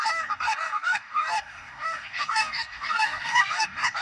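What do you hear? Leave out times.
A huge flock of geese calling overhead: a dense, unbroken chorus of many overlapping honks.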